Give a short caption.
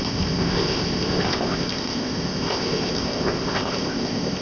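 Steady hum of a fishing boat at sea.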